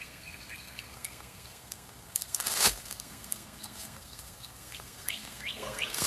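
Wild birds chirping: a faint run of short calls at first, then, from about four and a half seconds in, a series of quick downward-sliding chirps. About two and a half seconds in comes a brief scuffing rustle, the loudest sound.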